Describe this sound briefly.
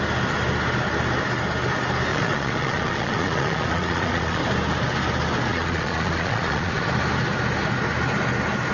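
The diesel power-pack engine of a multi-axle modular girder transporter running steadily, with a fast low throb and a steady high whine over it.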